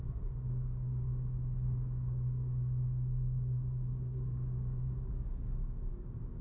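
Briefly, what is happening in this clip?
Hyundai i20 N's 1.6-litre turbocharged four-cylinder engine and tyre rumble, heard from inside the cabin while cruising.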